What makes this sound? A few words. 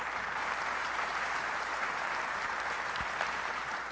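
applause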